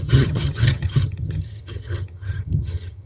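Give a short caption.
Serrated kitchen knife sawing through a whole apple on a wooden chopping board.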